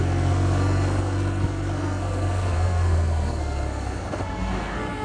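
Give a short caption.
A low steady rumble of travel on the road.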